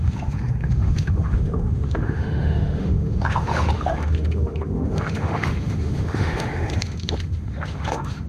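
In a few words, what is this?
water splashing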